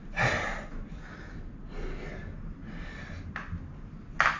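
A man breathing hard, out of breath after several hundred strokes of a hand tyre pump: a few heavy breaths, the loudest just before the end, with a small click shortly before it.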